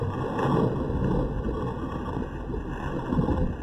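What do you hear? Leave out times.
Shallow pond water sloshing and splashing around a wader's legs as he gathers and throws a hand cast net, a steady uneven watery noise.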